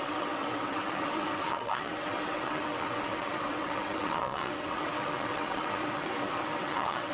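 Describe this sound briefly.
Metal lathe drilling a bore in a spinning barn-door roller with a large twist drill.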